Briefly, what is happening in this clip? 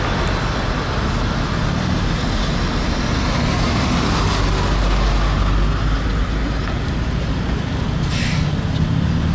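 Peterbilt semi-truck diesel engines. First a flatbed rig's engine is heard at a distance with road noise.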